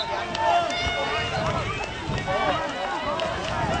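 Many voices shouting and calling over one another at once, players and spectators at a canoe polo game. A high whistle blast ends just as it begins.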